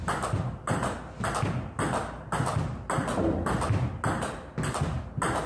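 Table tennis push rally: a plastic ball clicking off rubber-faced paddles and bouncing on the table in a steady rhythm, about two to three clicks a second.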